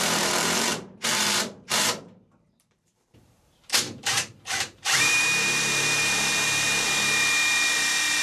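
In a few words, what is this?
power drill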